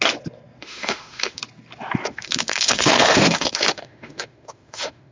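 Foil trading-card pack wrapper crinkling loudly for about a second and a half, in the middle of the stretch. Light clicks and taps of cards being handled come before and after it.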